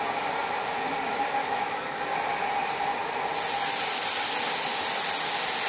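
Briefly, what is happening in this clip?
Hydraulic scissor lift operating: a steady whine from its power unit.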